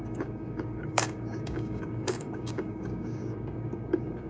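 Scattered small clicks and crunches of nuts being shelled by hand and chewed, with about four sharper cracks standing out over a faint steady hum.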